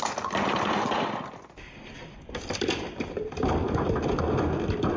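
A bowling ball rolls down a wooden ramp and crashes into a row of bowling pins, which clatter and tumble onto the board and into a plastic tub. The loud clattering comes in two bouts, the second starting about two and a half seconds in.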